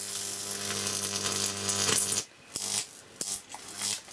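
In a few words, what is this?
electric arc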